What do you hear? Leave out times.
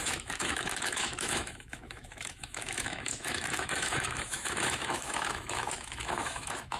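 Clear plastic zip bags of board-game pieces crinkling and rustling as hands lift and shift them.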